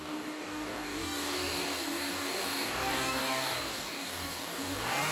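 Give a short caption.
Homemade 12,000 W electric hovercraft's electric motors and fans running under a varying throttle, the pitch rising and falling several times as it turns and pivots. A high whine comes and goes above it.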